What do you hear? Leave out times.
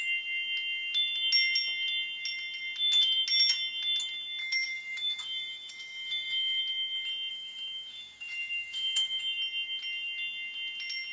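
Wind chimes ringing: many light, irregular strikes over a few high tones that ring on without a break.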